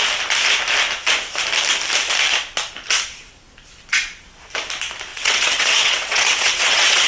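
Paper crinkling and rustling while an order is packed for shipping, in uneven spells with short pauses about two and a half and four seconds in.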